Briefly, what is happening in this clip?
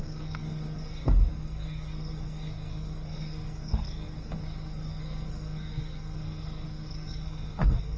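Insects chirping steadily in high, pulsing tones, with a low steady hum underneath. A few knocks and thumps from gear being handled at the vehicle.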